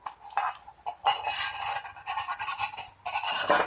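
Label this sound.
scraping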